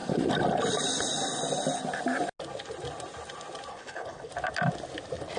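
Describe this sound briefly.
A scuba diver breathing through a regulator, heard underwater.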